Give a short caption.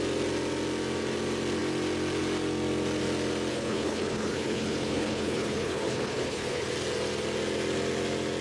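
4x4 pickup truck engine working hard under load in a truck tug of war, its wheels spinning in the dirt.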